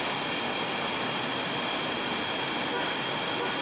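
Car air-conditioning blower running steadily inside the cabin: an even hiss with a faint high tone running through it.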